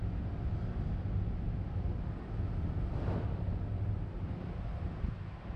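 Steady low mechanical hum with a rushing noise over it, and one brief swish about three seconds in.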